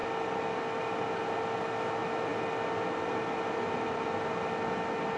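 Steady background hum and hiss, with a few fixed pitched tones held throughout and no change.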